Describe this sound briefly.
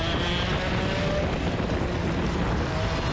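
Racing kart's two-stroke engine at full throttle, its pitch climbing on the straights and falling back for the corners, heard onboard over a steady rush of wind.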